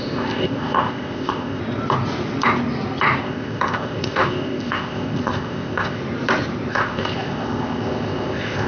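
Chef's knife slicing a rolled thin egg crepe into strips on a wooden cutting board: about a dozen even chops, roughly two a second, starting about a second in and stopping near the end.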